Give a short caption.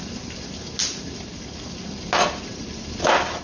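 Broccoli being broken into florets by hand and trimmed with a knife on a cutting board.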